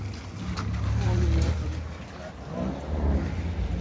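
Steady low rumble of traffic on a wet street, with faint voices about a second in and again near the end.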